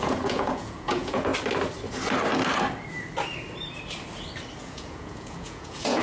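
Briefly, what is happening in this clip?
A plastic engine-bay cover being handled and lifted off, with scrapes, rattles and one loud clunk.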